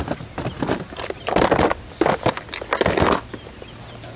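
Close handling clatter aboard a fishing boat: quick runs of knocks and clicks, loudest about one and a half seconds in and again around three seconds, then stopping. A faint low hum runs underneath.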